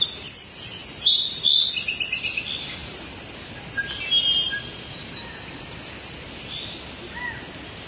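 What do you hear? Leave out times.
Rainforest ambience: many birds calling and chirping over a steady background hiss.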